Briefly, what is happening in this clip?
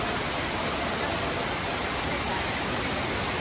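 Artificial waterfall in an indoor garden running: a steady, even rush of falling water.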